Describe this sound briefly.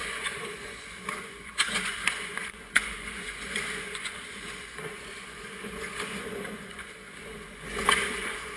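Ice hockey rink sounds heard close to the goal: a steady scraping hiss of skates on the ice, with sharp clacks of sticks and puck a few times.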